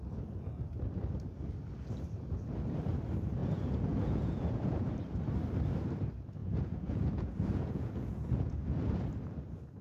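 Wind buffeting the microphone: a loud, low, gusty rumble that swells and eases.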